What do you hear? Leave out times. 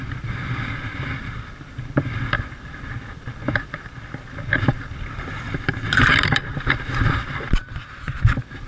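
Scattered rustles, bumps and scrapes close to a wearable camera's microphone as it moves through shoreline grass and reeds.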